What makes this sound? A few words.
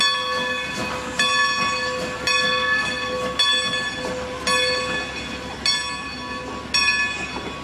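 steam locomotive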